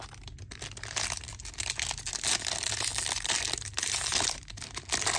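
A baseball card pack's wrapper crinkling and tearing as it is ripped open: a dense run of crackles that starts just after the beginning and is loudest in the middle and again near the end.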